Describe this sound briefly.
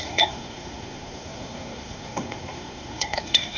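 Tomatoes going into a pot of boiling tom yum broth.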